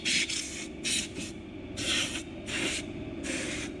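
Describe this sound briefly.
Cloth and detailing brush scrubbing and wiping engine-bay plastics, in short irregular strokes with bursts of hiss.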